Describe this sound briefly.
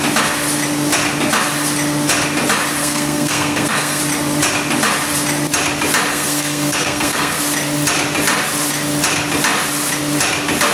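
Aluminium foil container making machine running.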